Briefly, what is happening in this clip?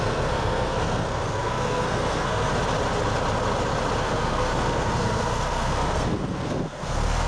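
Mack E7 12.0-litre inline-six turbo diesel running steadily.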